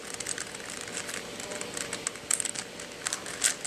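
Plastic layers of a master axis cube (a 4x4 shape-mod twisty puzzle) being turned by hand: a string of irregular light clicks and scrapes as the pieces slide past one another, busier in the second half.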